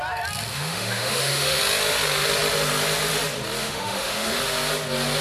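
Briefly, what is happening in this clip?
Rock bouncer buggy's engine revving hard at full throttle on a steep rock hill climb.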